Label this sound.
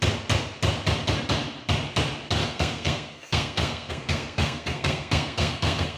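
drum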